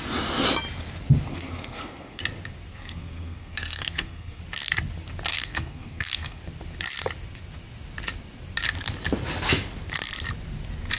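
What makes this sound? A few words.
socket wrench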